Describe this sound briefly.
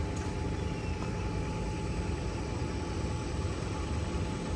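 Steady outdoor harbour background: a constant low rumble and hiss with a faint, even machine hum, like a distant engine or motor running.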